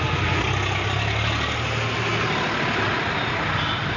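A motor vehicle engine running steadily close by, a low hum under the general noise of a busy crowd.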